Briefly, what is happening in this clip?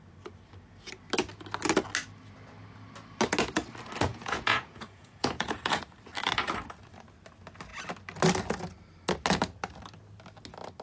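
Plastic makeup compacts and cases being handled and knocked against a clear plastic tray.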